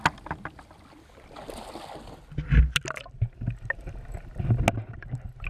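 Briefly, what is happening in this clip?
Sea water splashing and sloshing against the side of a jet ski in washes that come and go.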